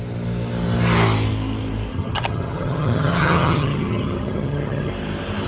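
Vehicle engine running with road noise, swelling twice, with a sharp click about two seconds in.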